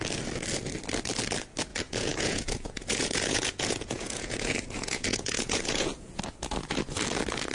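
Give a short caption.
Crusty baguette crust rubbed and scratched with fingers right against the microphones, a dense continuous crackling and scraping.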